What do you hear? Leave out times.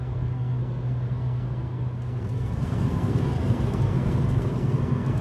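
Car cabin noise at highway speed: steady road and tyre noise with a low engine hum.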